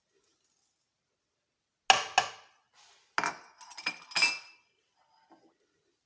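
Several sharp clinks and knocks of kitchen dishes and utensils being handled, about five in all, bunched between about two and five seconds in.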